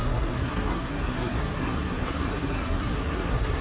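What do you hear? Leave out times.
Diesel buses running in city street traffic, with a steady low engine rumble throughout.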